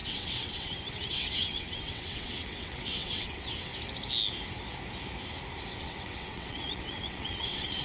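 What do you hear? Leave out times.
A steady, shrill insect chorus holding one high pitch.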